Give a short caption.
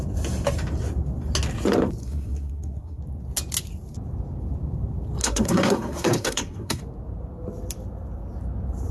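Clicks and rattles of hand tools and wires: pliers handled and squeezed while terminals are fitted onto wire ends.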